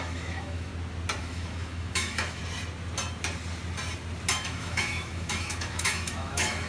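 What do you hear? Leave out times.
Street-food kitchen clatter: irregular sharp metal clicks and scrapes over a steady low hum.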